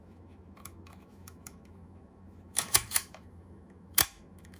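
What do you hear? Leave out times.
Leica M7 rangefinder put through its shutter speeds: a series of sharp clicks as its cloth focal-plane shutter is fired again and again, several coming in close pairs or small clusters. Fainter ticks come from the shutter-speed dial being turned between releases.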